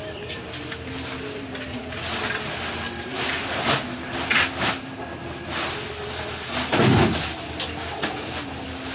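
A heavy sack of poultry feed lands on a handcart with one dull thud about six and a half seconds in. Before it come bursts of rustling as the woven plastic feed sacks are handled.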